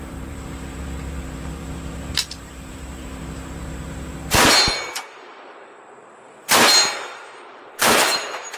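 Three shots from a PSA AK-P GF3 7.62x39 AK pistol, about four and a half, six and a half and seven and a half seconds in, with a fourth just as it ends; each is followed by the clang and ring of the steel gong being hit. A steady low hum runs under the first half and stops at the first shot.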